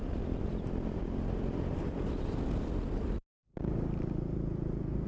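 KTM 390 Duke motorcycle riding at road speed: engine running under a steady rush of wind noise. There is a brief dropout to silence about three seconds in.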